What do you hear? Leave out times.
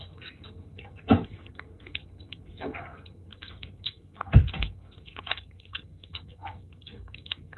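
Kitten eating wet cat food from a metal dish: a run of small, irregular wet clicks and smacks of chewing, with a few louder knocks.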